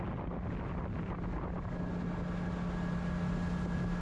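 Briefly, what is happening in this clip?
Outboard motor pushing a boat along at steady cruising speed, its hum even throughout, with wind buffeting the microphone.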